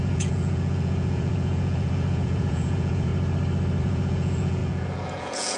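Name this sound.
boat engine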